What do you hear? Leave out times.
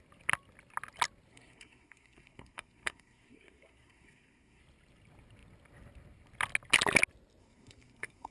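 Sea water slapping and splashing against a camera held at the surface, with sharp clicks of small waves.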